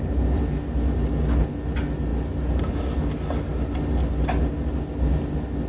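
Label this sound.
food sprinkling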